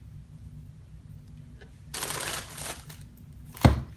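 Plastic packaging rustling for about a second while things are handled in the camera box, then a single sharp knock on the table near the end.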